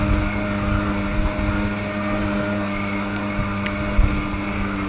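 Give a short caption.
Kawasaki JetMate jet boat's two-stroke engine running at steady high revs under way, with water spray hissing along the hull.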